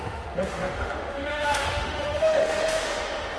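Badminton racket striking the shuttlecock during a doubles rally, one sharp hit about halfway through with fainter hits around it, echoing in a large indoor sports hall.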